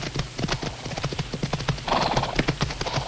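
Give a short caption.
Two horses galloping, their hoofbeats a fast, continuous clatter, with a few short breathy snorts from the horses over it.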